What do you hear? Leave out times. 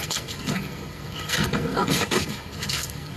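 Hands prying pomegranate seeds from the peel, with irregular soft clicks, crackles and small knocks as seeds and bits of peel are worked loose and drop into a plastic colander.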